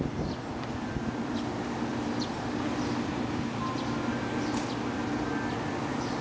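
Steady hum of a stationary electric train's onboard equipment at the platform, with a few faint, short high chirps above it.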